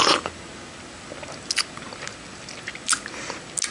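A person sipping a drink from a stemmed glass, the sip heard in the first half-second, followed by quiet with a few faint clicks of swallowing and mouth sounds.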